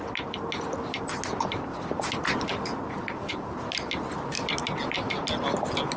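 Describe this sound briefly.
Footsteps crunching on dry sand, heard as many irregular light clicks and crackles over a faint steady background.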